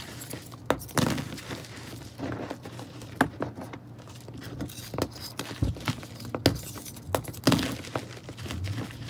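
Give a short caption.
Hands crushing and crumbling dry, dusty red-pink blocks into powder: an irregular run of crisp crunches and crackles.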